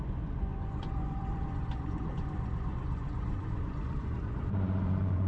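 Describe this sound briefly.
Evinrude 200 outboard motor running at low speed with a steady hum.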